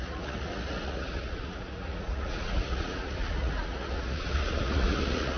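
Sea surf breaking and washing up a beach, swelling about halfway through and again near the end, with wind rumbling on the microphone.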